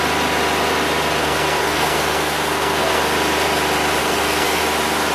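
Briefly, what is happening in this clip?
Wood-Mizer LT50 Wide portable sawmill running, its engine giving a steady, even drone.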